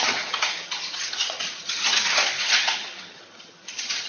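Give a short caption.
Irregular rustling and crinkling of cardboard and plastic food packets, with small knocks and clatters as groceries are lifted out of a cardboard delivery box and stacked on kitchen cupboard shelves.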